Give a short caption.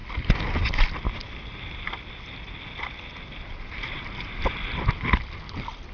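Sea water splashing and sloshing around a GoPro at the surface of choppy ocean water.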